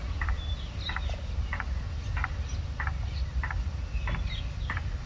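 A short wild animal call repeated evenly, about three calls every two seconds, with a few faint higher chirps among them, over a steady low rumble.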